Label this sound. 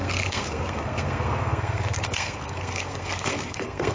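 plastic wrapper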